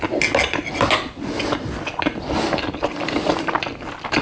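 Metal knife and fork clinking and scraping against a plate, with a few sharp clinks in the first second, followed by small close-miked chewing and mouth sounds.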